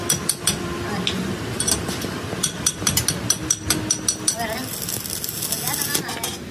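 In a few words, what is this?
welding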